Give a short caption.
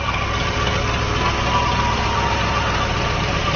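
Ford LTD Crown Victoria's engine idling steadily with a low, even hum.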